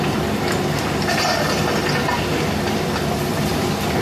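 Hot oil sizzling and bubbling steadily around lumps of fish paste deep-frying into satsuma-age fish cakes, with a few light clicks and a sharp click near the end.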